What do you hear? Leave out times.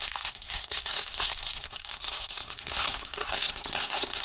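Plastic bag of trading cards being torn open and crinkled by hand, a dense irregular crackling.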